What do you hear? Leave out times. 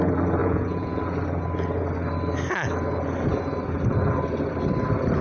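Recycling truck's engine running in the distance.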